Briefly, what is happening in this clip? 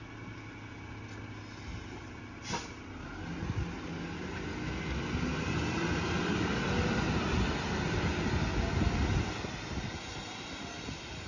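McNeilus rear-loader garbage truck's diesel engine idling while trash cans are tipped into the hopper, with several sharp clanks of cans against the hopper.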